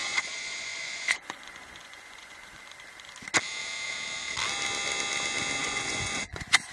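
Video camera's zoom motor whining in two short runs, one near the start and one from about four and a half seconds in. Each run starts and stops abruptly, with sharp clicks in between.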